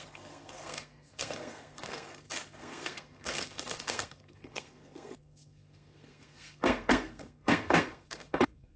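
Spatula scraping and smoothing cake batter against the parchment paper lining a metal springform pan, with soft rustling. About six and a half seconds in come several sharp knocks as the pan is tapped down on the table to knock the air bubbles out of the batter.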